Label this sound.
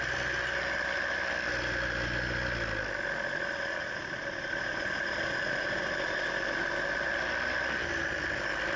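paramotor engine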